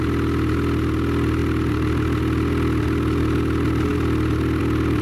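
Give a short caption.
Snowmobile engine running at steady, unchanging revs, with no rise or fall in pitch.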